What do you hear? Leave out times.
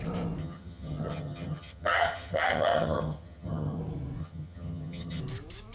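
A dog barking repeatedly at a strange puppy, in single barks and quick runs of two or three with short pauses between, a warning at the newcomer.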